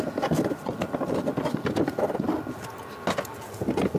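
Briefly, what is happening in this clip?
Wooden dowels and mounting brackets knocking and clicking as they are handled.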